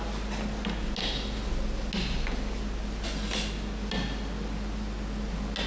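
Scattered sharp clicks and knocks, about six of them at uneven intervals, over a steady low electrical hum.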